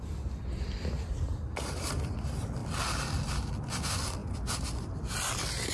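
Paper seed packet rustling and crinkling in the hands as it is handled and opened, in several short bursts over about four seconds starting about one and a half seconds in, over a low steady rumble.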